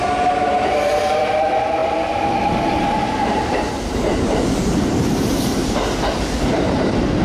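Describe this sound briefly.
Electric train gathering speed.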